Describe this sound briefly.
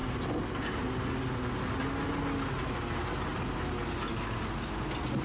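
Heavy dump truck's diesel engine running steadily.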